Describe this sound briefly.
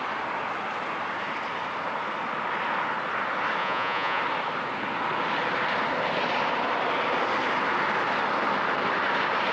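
A Boeing 777 freighter's twin GE90 jet engines heard from afar as it rolls along the runway.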